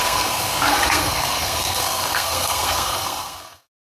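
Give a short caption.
Hot oil sizzling steadily around breaded chicken and potato kebabs shallow-frying in a pan, with scattered small crackles and pops.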